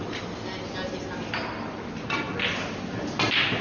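Pool balls clicking against each other: a few sharp clicks with a brief ring, the loudest about three and a half seconds in, over background chatter in the hall.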